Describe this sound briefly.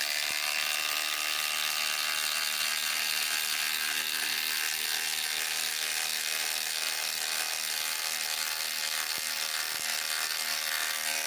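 Cordless impact drivers hammering 6-inch lag screws into thick lumber, in two runs.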